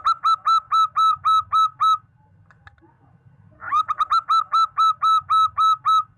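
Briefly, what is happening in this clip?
Female zebra dove (perkutut) calling.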